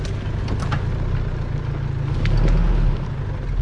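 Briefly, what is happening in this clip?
Off-road 4x4's engine running at low revs.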